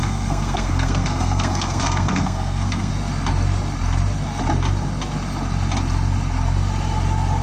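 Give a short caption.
JCB 3DX backhoe loader's diesel engine running steadily as the backhoe arm digs and swings, with several sharp clanks from the bucket and arm.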